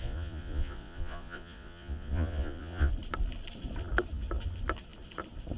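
Underwater sound picked up through a camera housing: a low rumbling water noise that swells now and then, with scattered sharp clicks.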